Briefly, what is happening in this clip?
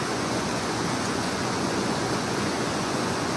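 Oak Creek rushing over rocks in small rapids: a steady, even roar of flowing water.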